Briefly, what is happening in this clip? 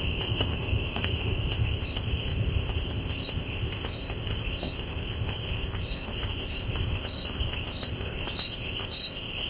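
Night-time outdoor ambience: a steady high drone of insects.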